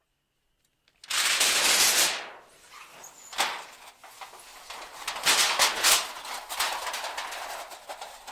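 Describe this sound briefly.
Thin titanium stovepipe being handled and fitted together.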